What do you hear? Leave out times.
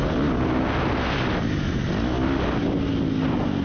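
Husqvarna FC350's single-cylinder four-stroke engine, revving up and dropping back again and again as the motocross bike is ridden hard, the pitch climbing and falling with the throttle.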